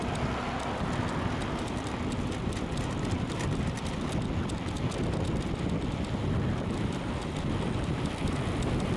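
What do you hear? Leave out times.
Steady wind rush on the microphone of a camera carried on a moving bicycle, with rolling road noise underneath.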